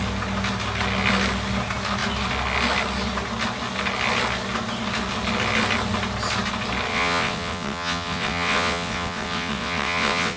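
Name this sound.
cement mixer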